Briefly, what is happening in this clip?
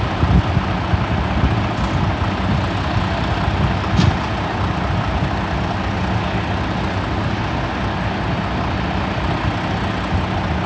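An engine idling steadily, a low even hum, with a few short knocks.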